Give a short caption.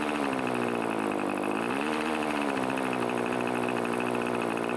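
Irvine 20 model diesel engine, unsilenced, driving a 10x6 propeller on a test stand. It runs at high speed, around 9,000 rpm, and is throttled down and back up several times.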